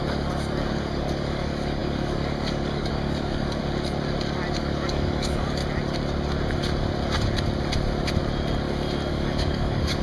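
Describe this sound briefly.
A steady low hum from a running machine.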